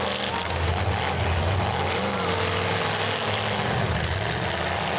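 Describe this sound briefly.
Demolition derby car engines revving hard and rising and falling in pitch as the cars push against each other, wheels spinning in the dirt.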